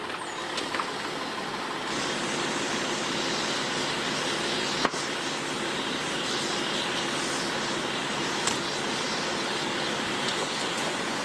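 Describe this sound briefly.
A semi-truck burning.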